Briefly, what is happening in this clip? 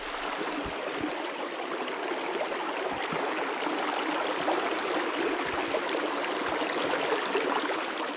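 Shallow, rocky creek running over stones: a steady rush of water over riffles.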